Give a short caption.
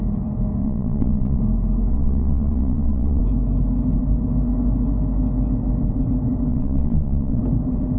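Steady engine and road rumble inside the cabin of a moving Dacia Duster, with a faint steady hum above it.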